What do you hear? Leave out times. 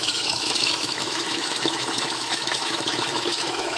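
Water from a hose pouring into a plastic drum of foamy mix, a steady rushing splash.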